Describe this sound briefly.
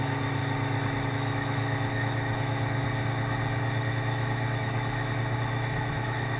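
Yamaha F50 four-stroke, four-cylinder 50 hp outboard running at low speed.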